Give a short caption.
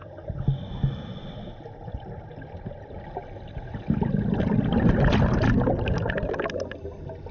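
Scuba diver breathing through a regulator underwater: a short hissing inhale.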